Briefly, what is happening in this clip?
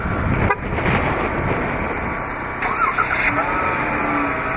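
A 2015 Dodge Charger's 3.6-litre Pentastar V6 starting by remote start.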